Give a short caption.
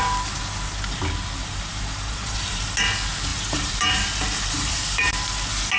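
Wooden spoon stirring and clacking against a stainless steel pot as chopped onion and red spice fry in oil, over a steady sizzle. The spoon clacks come irregularly.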